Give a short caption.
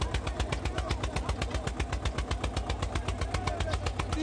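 Eicher 241 tractor's single-cylinder air-cooled diesel engine working under load, pulling a disc harrow through loose soil.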